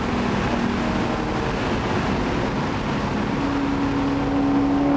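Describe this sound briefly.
Corvette Z06's V8 heard from inside the cabin while driving at road speed. Its note climbs slowly and drops back several times, over steady road and wind noise.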